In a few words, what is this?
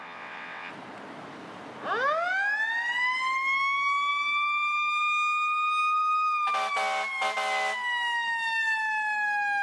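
fire engine siren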